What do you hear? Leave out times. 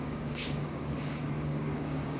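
A steady low machine hum, with a handful of sharp knocks and short high chirps scattered over it.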